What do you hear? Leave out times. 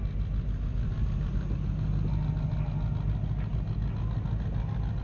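Truck engine idling steadily, a low even rumble.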